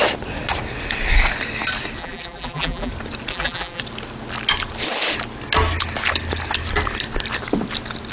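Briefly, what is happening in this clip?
Close-miked eating.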